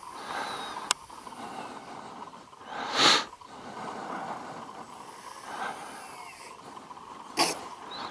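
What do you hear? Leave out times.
Radio-controlled model airplane's motor and propeller running as the plane comes down and taxis on the snow.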